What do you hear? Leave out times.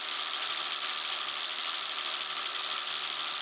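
Electric motor of a 3D-printed RC snowmobile run up on the throttle, driving its transmission and plastic track with the track off the ground: two short bursts.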